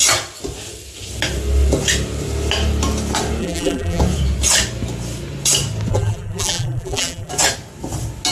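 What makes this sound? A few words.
spoon stirring pan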